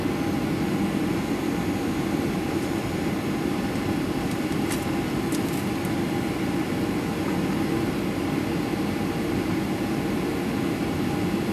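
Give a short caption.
Cabin noise of a Boeing 737-300 on approach, heard beside the wing: its CFM56-3 turbofan engines running steadily under the rush of airflow, with a few steady tones over the noise.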